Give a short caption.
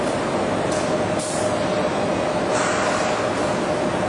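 Automated assembly-line machinery running steadily, a constant hum over a wide rushing noise, with several short high hisses.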